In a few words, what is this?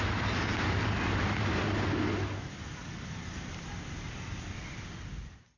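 traffic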